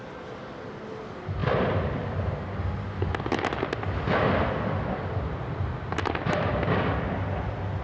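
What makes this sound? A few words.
fireworks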